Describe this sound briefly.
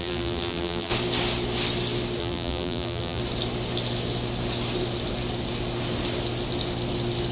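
Thin plastic shopping bag rustling and crinkling as it is shaken about.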